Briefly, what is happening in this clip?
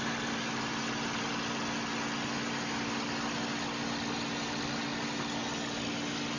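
Mustang fighter's Merlin V12 engine running steadily in flight, heard from inside the cockpit with loud air rush over the canopy.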